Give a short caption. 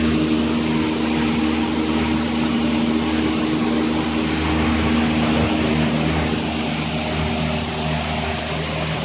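A small motor or fan running with a steady low hum that holds one pitch.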